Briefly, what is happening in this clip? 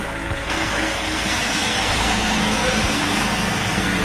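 Intercity coach's diesel engine running close by.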